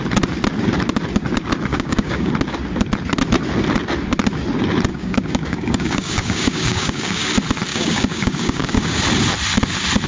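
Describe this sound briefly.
Aerial fireworks display: shell bursts and reports in a dense, continuous barrage with no gaps, over hissing spark fountains.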